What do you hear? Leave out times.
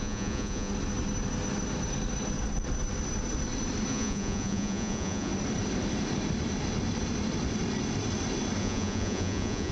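Double-deck electric passenger train pulling away from the platform and gathering speed past the listener: steady rumble of wheels and running gear on the rails with a low electric hum.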